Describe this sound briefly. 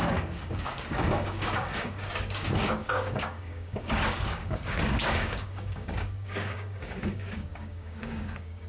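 Irregular knocks, scrapes and rubbing of someone moving about and handling things on wooden attic framing.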